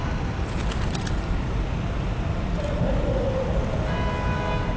Vitória, Portugal - Cordoaria Garden, Porto
João Chagas Garden - popularly known as the Cordoaria Garden in Porto.
Sounds of seagulls and pigeons eating bread crumbs.
Traffic and the sound of an ambulance.
Zoom H4n
December 2014